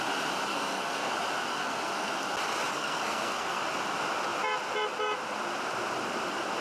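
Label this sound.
rain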